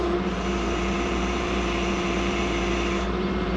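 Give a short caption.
Skid steer loader engine running steadily.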